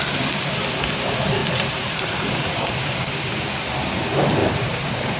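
Campfire coals and a wire grill with steak drippings sizzling: a low, steady hiss with a few faint crackles.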